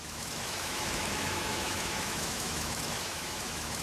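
Steady rain falling, fading in over the first second.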